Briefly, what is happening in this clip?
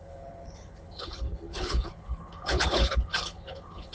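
Excavator engine running while its bucket scrapes and clanks through broken concrete and brick rubble.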